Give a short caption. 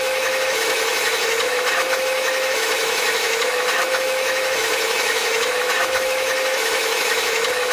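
Taiwan Railways passenger train running noise.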